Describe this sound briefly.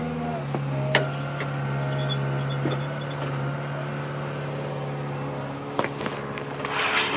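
A sawmill's engine runs at a steady speed.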